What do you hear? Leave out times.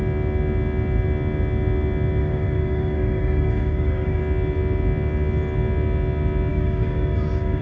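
Airbus A320 cabin noise in flight: a steady jet-engine drone with several steady humming tones layered over a low rumble, unchanging throughout.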